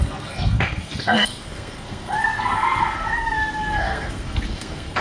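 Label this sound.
rooster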